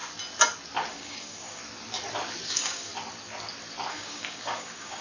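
Onion bhaji deep-frying in hot oil in a kadhai, sizzling and crackling, with a few sharp clicks of a metal slotted spoon against the pan in the first second.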